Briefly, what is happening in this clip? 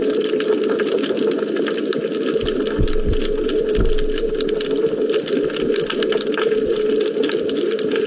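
Underwater reef ambience: a dense, constant crackle of fine clicks over a steady low hum.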